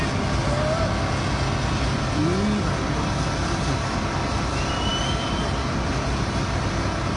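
Steady running noise of heavy construction machinery engines with a low hum, and faint distant voices calling out now and then.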